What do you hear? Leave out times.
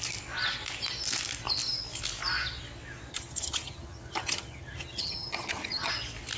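Scattered rustling and sharp clicks as fish are picked out of a cast net by hand, with birds chirping in the background.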